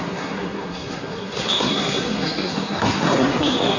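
Indoor floorball play: short high sneaker squeaks on the sports-hall floor and scattered knocks of sticks and the plastic ball over a busy hall din.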